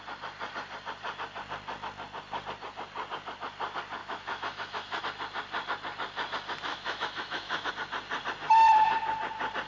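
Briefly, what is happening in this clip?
Steam locomotive hauling a carriage, its exhaust beats chuffing steadily and growing louder as it approaches.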